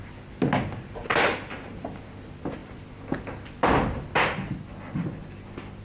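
Soldiers' boots tramping and stamping on the floor: irregular knocks, with a loud one about a second in and two loud stamps about three and a half seconds in, half a second apart.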